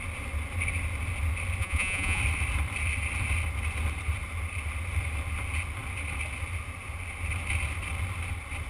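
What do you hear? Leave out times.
Motorcycle riding on a gravel road: the engine and wind rushing past the mounted camera make a steady, heavy rumble.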